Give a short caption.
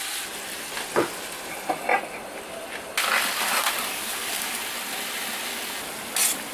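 Sauce sizzling and simmering in a skillet of braising chicken legs and cherry tomatoes, with a spatula knocking and scraping in the pan now and then.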